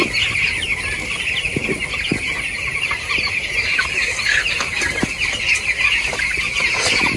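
A large flock of two-week-old broiler chicks peeping continuously, many high, short chirps overlapping into a steady faint chatter. There are a few soft clicks here and there.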